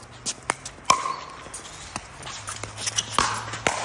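Pickleball paddles striking the plastic ball during a rally: three sharp pocks, one about a second in and two close together near the end as the players volley at the net, with fainter taps between.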